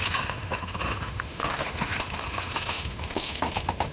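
Hands handling a silicone pop-it fidget case: faint rubbery rustling with scattered light clicks, more of them near the end.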